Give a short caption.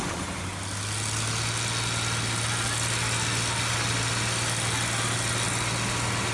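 Laverda 3600 combine harvester running while it works the field, its engine and machinery, including the fitted straw chopper, making a loud, steady drone.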